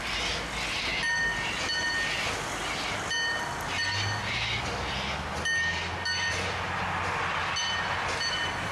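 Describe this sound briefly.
Climax geared steam locomotive working a train across a curved timber trestle.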